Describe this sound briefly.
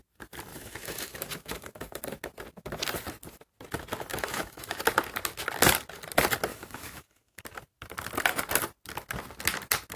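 A doll box's packaging being opened by hand: plastic and cardboard crinkling, rustling and tearing, with rapid clicking and rattling, in stops and starts.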